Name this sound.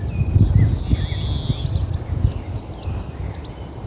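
warbler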